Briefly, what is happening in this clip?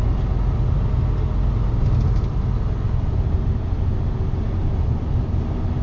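Steady low rumble of a semi-truck's diesel engine and running gear, heard from inside the cab.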